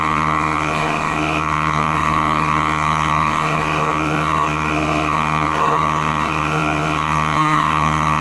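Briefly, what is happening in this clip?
Suzuki Belang R150 (Raider/Satria 150) single-cylinder four-stroke engine running steadily at cruising speed, heard onboard. Its pitch stays steady, with a wavering rush of air and road noise over it.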